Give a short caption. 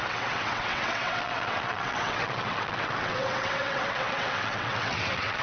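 Ice hockey game in a rink: a steady rush of noise from skates on the ice and the arena, with a few sharp clacks of sticks and puck and faint distant shouts.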